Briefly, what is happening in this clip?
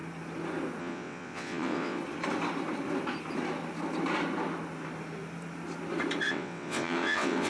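MAIT HR130 drilling rig's engine and hydraulics running.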